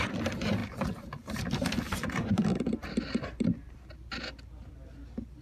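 Drawing on paper: irregular scratching strokes and small taps, busy for the first few seconds, then only a few scattered ones.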